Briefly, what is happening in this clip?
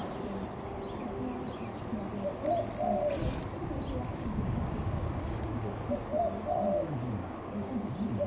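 A bird cooing.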